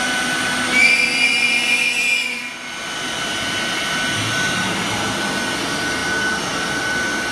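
CNC router spindle cutting a SIP panel: a steady whine over a rushing machine noise. About half a second in, a louder, higher ringing whine sets in for about a second and a half and then drops away, and the steady running carries on.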